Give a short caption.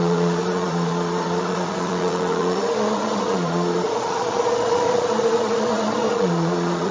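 Bissell Power Force bagged upright vacuum cleaner running while it is pushed over shredded paper on carpet. Its motor hum steps up and down in pitch a few times as it is moved.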